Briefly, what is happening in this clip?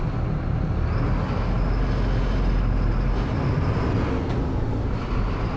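Mercedes-Benz city bus's diesel engine idling with a steady low hum.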